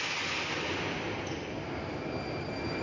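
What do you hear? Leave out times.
Metro train pulling out of the station.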